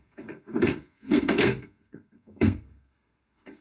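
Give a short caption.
Handling noise from unpacking a table saw.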